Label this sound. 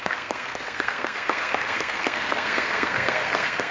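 applause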